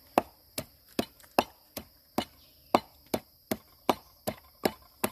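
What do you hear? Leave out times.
Wooden pestle pounding chilies and garlic in a mortar.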